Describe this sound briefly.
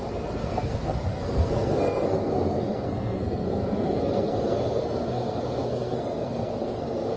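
Single-engine propeller aircraft heard from the cockpit, its engine and propeller giving a steady drone with rushing noise as it rolls along the runway.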